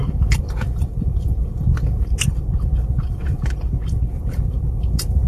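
A person chewing a forkful of loaded fries close to the microphone, with scattered short wet mouth clicks and smacks. A steady low hum sits underneath.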